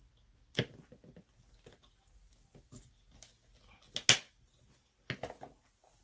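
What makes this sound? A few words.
fluff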